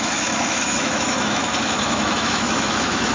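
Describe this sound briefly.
Ride-on scale trains running past on their track.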